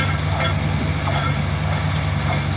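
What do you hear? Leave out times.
Borewell drilling rig's engine and air compressor running with a steady drone.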